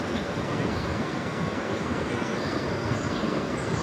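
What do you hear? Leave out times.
Rushing water of a jungle stream swollen by the rainy season, a steady loud rush.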